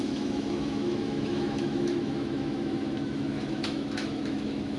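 Electric multiple-unit local train humming steadily alongside the platform, with two sharp clicks about four seconds in.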